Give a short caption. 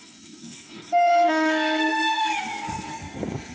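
Passing express train hauled by an Indian Railways electric locomotive, with a steady hiss of wheels on rail.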